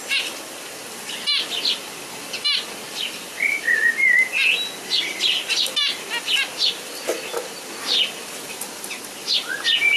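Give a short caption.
Male house sparrow chirping: a long, uneven series of short, sharp chirps, some in quick runs of two or three.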